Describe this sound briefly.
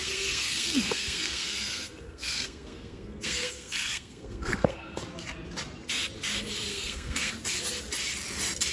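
Aerosol tyre-shine spray hissing out of the can onto a tractor tyre.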